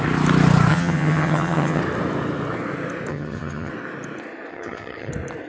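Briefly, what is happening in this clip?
Two motor vehicles passing one after the other.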